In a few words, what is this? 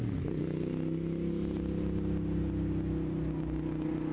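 motorcycle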